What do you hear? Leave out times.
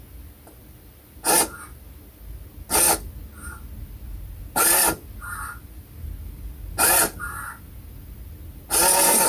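Large hobby servo driving a model rubbish truck's paddle packer, whining in short geared bursts as the paddle is stepped round under manual control.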